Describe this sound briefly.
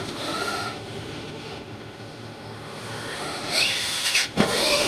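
Radio-controlled monster truck driving hard on dirt: its motor whines up and down as it accelerates and slows, and its tyres scrabble through loose dirt. There are a few sharp knocks.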